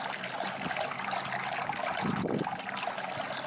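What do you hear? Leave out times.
Water running steadily from the spout of a stainless-steel dog water fountain bowl, splashing as a dog drinks from it. A few short knocks sound over it.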